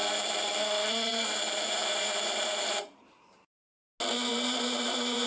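Homemade fish-stunner's vibrating contact breaker (a widia-steel platina on a vibrating arm, wired to a coil and 12-volt battery) buzzing steadily. Its points are set about 2–3 mm apart so it sounds fairly light. It stops about three seconds in and starts again about a second later, buzzing at a slightly different pitch.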